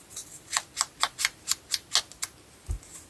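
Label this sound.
paper crafting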